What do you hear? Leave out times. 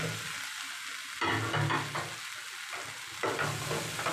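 Pieces of fried chicken going into a nonstick frying pan of onions, tomatoes and chillies, which keeps sizzling. A wooden spatula stirs and knocks against the pan.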